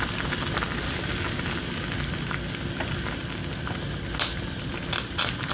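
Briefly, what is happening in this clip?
Soup bubbling at a steady boil in a pot on an electric hob, a continuous crackling hiss.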